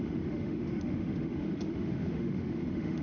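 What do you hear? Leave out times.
Cabin noise of a Boeing 737-800 taxiing after landing: a steady low rumble from its CFM56-7B engines and the airframe rolling over the taxiway.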